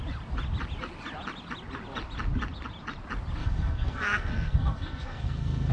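A mother duck and her ducklings calling: short calls repeated several times a second.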